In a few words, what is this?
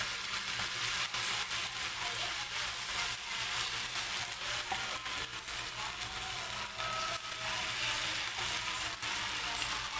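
frying food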